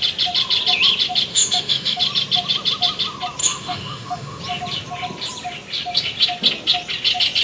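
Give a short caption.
Wild birds calling in the trees.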